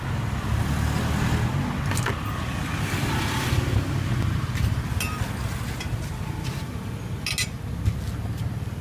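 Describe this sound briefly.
Steady low rumble of road traffic, with a few sharp clicks and taps scattered through it.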